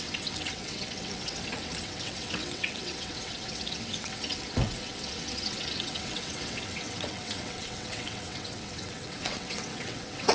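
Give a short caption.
Sliced onion and garlic sizzling steadily in hot oil in a heavy pot. A few sharp knocks.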